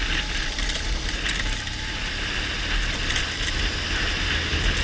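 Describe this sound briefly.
BMW R1200GS Adventure ridden along a stony dirt track: low rumble of its flat-twin engine under wind noise on the microphone. A few sharp knocks from stones and bumps stand out.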